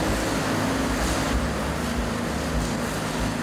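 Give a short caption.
Steady machinery running: a low, even hum of several constant tones under a wash of noise, with no distinct strikes or rhythm.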